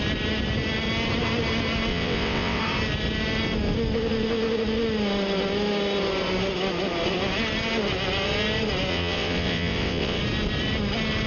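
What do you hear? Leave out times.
125 cc two-stroke KZ shifter kart engine heard onboard at racing speed.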